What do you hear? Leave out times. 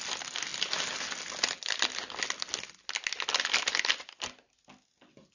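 Clear plastic piping bags packed with cut drinking-straw pieces and beads being squeezed and handled, giving a dense, crisp crinkling and crackling of plastic.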